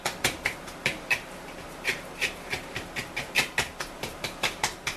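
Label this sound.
dough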